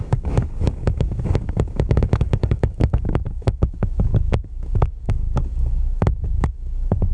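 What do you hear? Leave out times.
Cardboard box creaking and crackling under a cat's weight, heard from inside the box.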